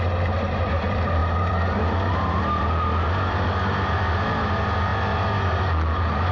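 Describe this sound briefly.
Sprint car V8 engine running steadily at part throttle, heard from the cockpit.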